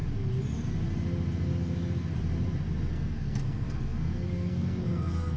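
JCB 435S wheel loader's diesel engine running under load, heard from inside the cab, its pitch dipping and recovering slightly as it works the silage clamp. A couple of light clicks about three and a half seconds in.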